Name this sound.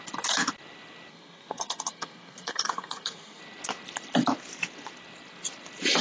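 keyboard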